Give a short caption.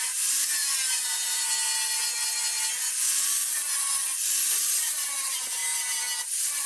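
Angle grinder with an abrasive disc grinding down weld beads on a welded-in steel patch panel.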